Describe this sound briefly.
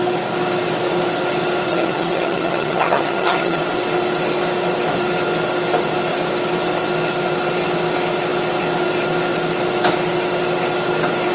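Wood lathe turning a mahogany bowl.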